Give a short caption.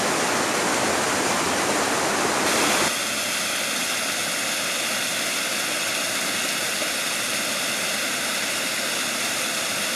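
Mountain stream rushing over rocks.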